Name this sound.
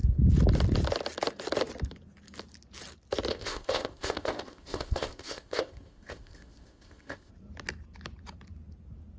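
plastic wrap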